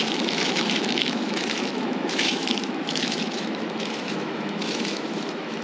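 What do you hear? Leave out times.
Thin translucent wrapping sheet crinkling and rustling as hands fold it tightly around a kebab roll.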